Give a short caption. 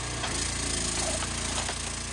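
A small engine running steadily at idle.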